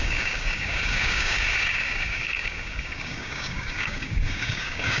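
Skis sliding and scraping over snow in a steady hiss, with wind buffeting the microphone. A few sharp clicks and a thump in the second half.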